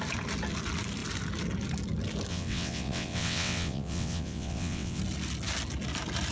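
Steady low background rumble, with a few soft crinkles of a thin plastic bag and glove as sticky rice is packed by hand.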